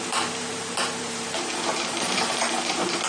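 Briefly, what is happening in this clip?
A vibrating-string toy running.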